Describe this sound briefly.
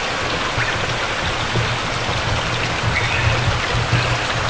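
Steady rush of running water.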